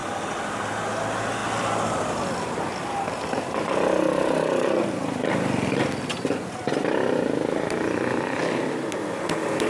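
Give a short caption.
Street traffic heard while riding along: motorcycle and car engines swell and fade as they pass.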